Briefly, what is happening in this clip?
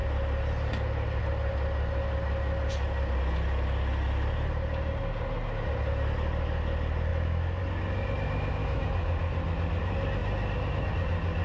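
Heavy truck diesel engine, the CAT C15 of a 2006 Peterbilt 379, running steadily at low revs. A few faint sharp ticks sound now and then.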